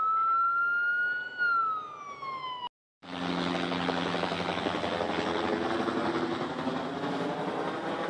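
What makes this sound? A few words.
siren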